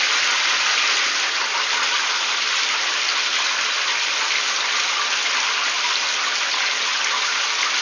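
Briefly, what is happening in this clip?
A shower running.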